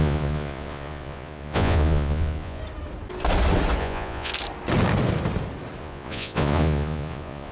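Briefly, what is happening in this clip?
Aerial firework shells bursting overhead.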